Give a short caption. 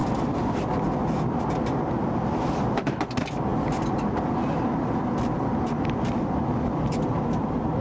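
Steady road and engine noise heard inside a police car's rear cabin as it drives, with scattered light clicks and rattles.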